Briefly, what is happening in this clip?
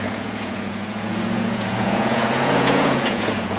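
Ram pickup truck's engine revving up and down under load as it crawls up a steep rocky bank, with rock and dirt crunching under the tyres.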